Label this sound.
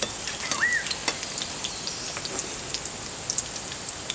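cooking fire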